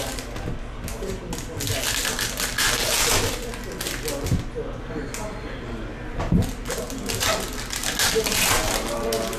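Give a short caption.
Foil wrappers of 2020-21 Upper Deck O-Pee-Chee Platinum hockey card packs being torn open and crinkled by hand, in irregular runs of sharp crackling rustles with quieter gaps between.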